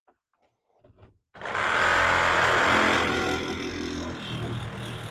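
A handheld power cutting tool cutting the factory grille out of its housing. After a few light clicks it starts about one and a half seconds in and runs continuously, loudest at first and easing a little toward the end.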